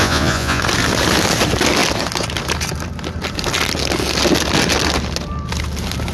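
Plastic Cheetos snack bag crinkling and rustling as a hand digs into it and handles it, over a steady low rumble from the truck.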